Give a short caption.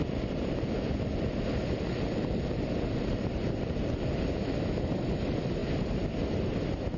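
Steady low rumble of wind buffeting the microphone on a Yamaha Ténéré motorcycle cruising at road speed, mixed with its engine and tyre noise. The sound is constant throughout, with no changes in speed or gear.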